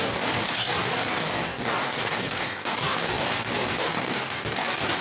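Firecrackers going off in the street in a rapid, unbroken run of loud cracks and bangs.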